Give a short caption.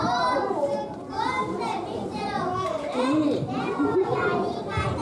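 Many young children's voices talking and calling out at once, a steady high-pitched jumble of overlapping chatter.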